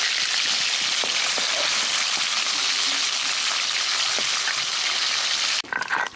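Fish pieces sizzling steadily as they shallow-fry in oil in an iron wok. About five and a half seconds in, the sizzle cuts off and gives way to a run of rough scraping strokes of a hand-held stone grinding green paste on a grinding slab.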